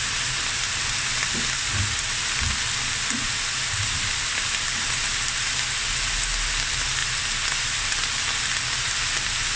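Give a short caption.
Beef mince sizzling steadily in a stainless steel frying pan on the hob, with a few faint small pops.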